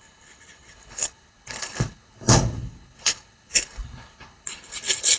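Stampin' Blends alcohol marker scratching on cardstock, with rapid back-and-forth colouring strokes near the end. A little before the middle come two sharp plastic clacks, the first the loudest sound, as the marker is set down on the table and picked up again.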